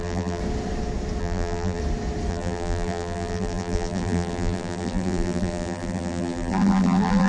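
Fire engine's engine and road noise, heard from inside the cab, running steadily while it drives. About six seconds in, a loud steady horn blast starts and the siren begins to wind up, rising in pitch.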